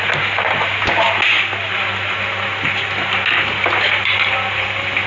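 Plastic knocks and scraping clatter as an Epson L130 ink-tank printer's casing is handled, turned upright and set down on a bench, with a sharp knock about one and a half seconds in.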